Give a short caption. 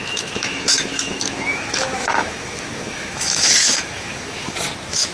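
Sharp, irregular clicks of raw green mango being sliced against a floor-mounted curved cutting blade (aruvamanai), with a few short crow caws.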